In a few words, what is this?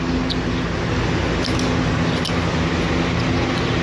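power connector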